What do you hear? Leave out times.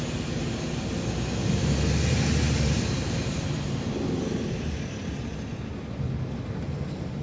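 Caterpillar C13 ACERT diesel engine of a NABI 40-foot transit bus, heard from the rear seats inside the bus. It runs steadily and swells louder several times as the bus pulls and accelerates, with road and body noise under it.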